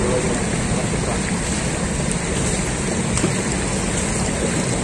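Steady rushing of a flood-swollen, fast-flowing muddy river.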